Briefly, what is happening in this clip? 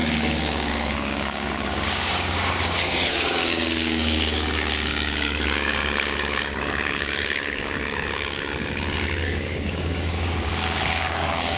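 Van's RV kit planes' piston engines and propellers droning at high power during take-off and low passes. The pitch slides and the sound swells and eases each time a plane goes by.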